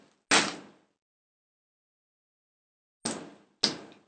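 A few short mouth sounds of someone biting into and eating a sauced chicken wing. There is one clearer sound about half a second in and two faint ones near the end, with silence between.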